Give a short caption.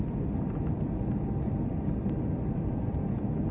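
Steady low rumble of an Airbus A321 cabin on the landing approach: jet engine and airflow noise heard from a seat over the wing.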